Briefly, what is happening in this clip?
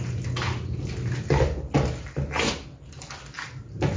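Wooden pestle pounding and mashing soaked rice in a steel pot.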